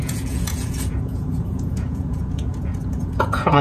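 A metal spoon scraping and pressing lumps of powdered sugar through a fine-mesh strainer: faint, irregular scratching over a steady low hum.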